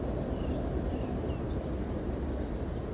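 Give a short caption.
Steady low outdoor background rumble.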